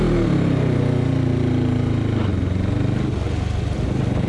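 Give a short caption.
Motorcycle engine pulling away.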